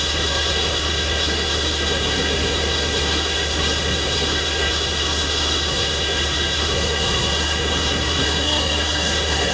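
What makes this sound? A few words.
milling machine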